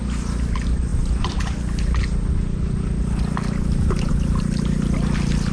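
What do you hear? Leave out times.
A motor running steadily, heard as a low even drone, with faint scattered ticks over it.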